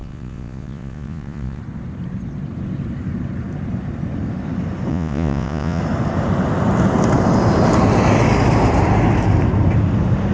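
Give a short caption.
Lorries, the nearer a DAF box truck, driving past: diesel engines running with tyre noise on the road.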